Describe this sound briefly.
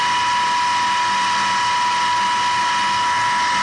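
18.5 kW Tesla disc sand pump with five discs and 20 mm gaps running steadily under load, a constant high whine over a rushing noise as it delivers sand-laden water into a steel drum.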